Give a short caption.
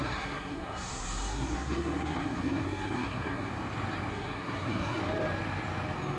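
A heavy engine running steadily.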